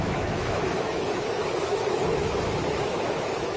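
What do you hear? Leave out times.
Storm wind and heavy rain: a steady rushing noise, swelling a little now and then with the gusts.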